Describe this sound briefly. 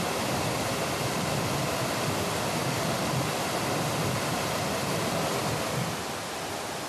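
Thin mountain waterfall cascading down a mossy rock face into a rocky stream.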